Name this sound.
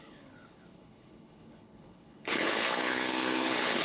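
electric starter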